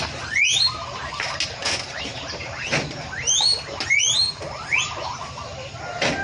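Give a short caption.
Birds chirping: several short rising chirps.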